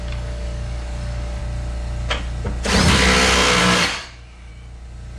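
Cordless drill spinning up for about a second, driving a bolt home, partway through, over a steady low hum.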